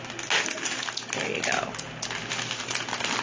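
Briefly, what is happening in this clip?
A thin clear plastic bag crinkling and rustling as hands handle it and pull it open, in short irregular crackles with one loud rustle late on.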